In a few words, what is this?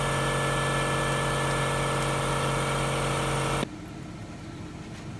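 airbrush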